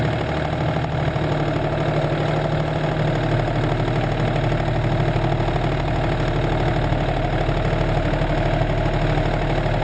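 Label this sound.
tractor engine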